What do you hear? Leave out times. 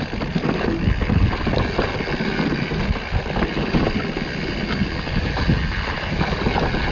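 Mountain bike ridden along a dirt woodland singletrack: steady rolling noise from the tyres on the dirt.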